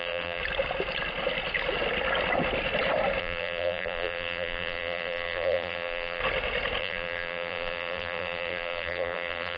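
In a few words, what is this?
boat engine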